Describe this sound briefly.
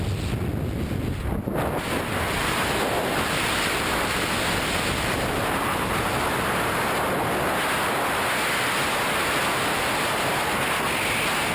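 Loud, steady wind roar buffeting the camera microphone, the rush of air in a skydiver's freefall.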